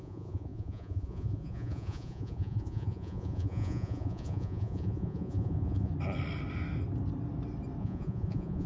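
Car engine and road noise heard from inside the cabin as the car drives along, growing louder about one and a half seconds in as it picks up speed.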